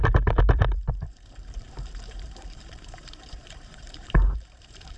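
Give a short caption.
Underwater sound picked up by a camera mounted with a speargun during a free dive: a steady low water rumble with scattered small clicks.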